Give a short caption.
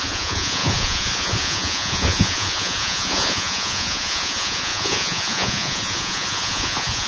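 A whole chicken shallow-frying in a pan of hot oil: a steady sizzle of bubbling oil with faint crackles, the pre-cooked bird's skin being crisped.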